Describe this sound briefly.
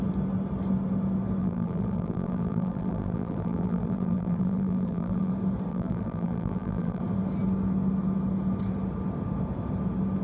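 Cabin noise inside a Bombardier CRJ-200 in flight on its approach: the steady rush of air over the fuselage and the drone of its two rear-mounted General Electric CF34 turbofans, with a strong low hum and a fainter higher tone.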